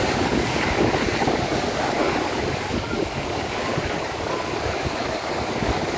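Wind buffeting the microphone over the steady wash of small waves breaking on a sandy beach.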